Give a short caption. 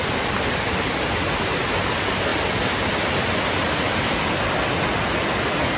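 Small river rushing and tumbling over rocks in a little cascade, a steady, even rush of water.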